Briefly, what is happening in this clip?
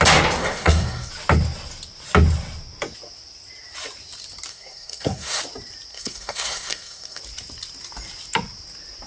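A straw broom sweeping a floor of whole bamboo poles.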